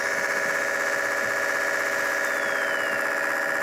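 Steady low hum with several constant pitched tones and a faint high whine, from a laptop running idle at its boot menu.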